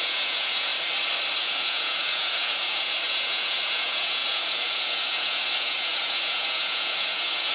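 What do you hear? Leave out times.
Steady, loud radio static hiss from an SBox ghost box scanner sweeping through radio frequencies, with no stations coming through.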